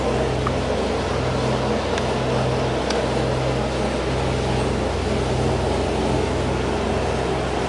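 Suzuki 4x4's engine idling steadily, a constant low hum with fine rapid pulsing, with a few faint ticks.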